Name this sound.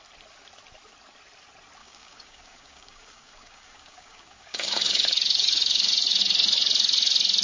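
canary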